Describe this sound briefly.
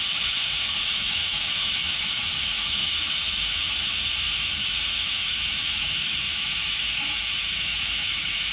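Steady hiss of a fire-suppression discharge into a test enclosure, slowly fading as the small fires inside go out.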